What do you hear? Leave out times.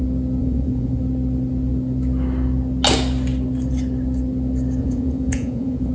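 Steady low electrical hum of room tone.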